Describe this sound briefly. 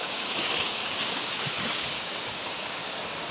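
Sea surf breaking and washing over shoreline rocks.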